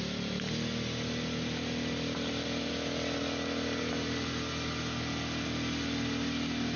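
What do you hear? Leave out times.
A boiled egg's shell cracked and peeled by hand.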